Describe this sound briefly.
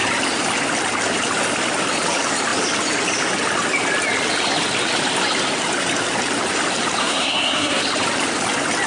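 Steady rush of running water, with short high chirps scattered through it.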